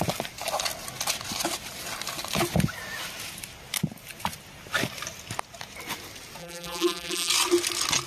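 Handling noise: scattered clicks, scrapes and plastic crinkles as a small freshwater crab is picked up off river gravel and a plastic soft-drink bottle is handled to put it in.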